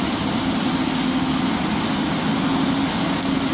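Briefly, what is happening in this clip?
Hidromek HMK300LC-3 crawler excavator's diesel engine running steadily during digging work, with a constant hum.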